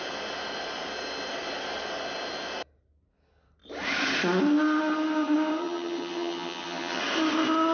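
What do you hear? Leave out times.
Cordless handheld vacuum cleaner motor running steadily.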